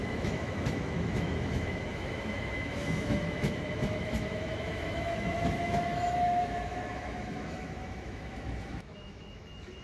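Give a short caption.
Class 377 Electrostar electric multiple unit pulling away and passing close by, growing louder as it nears, with a steady high-pitched squeal and, later on, a whine rising in pitch as it picks up speed.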